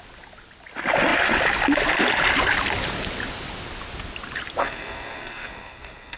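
A hooked bass thrashing and splashing at the water's surface for about two seconds, then fading; a sharp, dull thump near the end.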